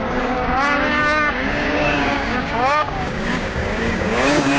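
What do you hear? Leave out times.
Racing snowmobile engines revving hard and backing off again and again as the sleds run the course.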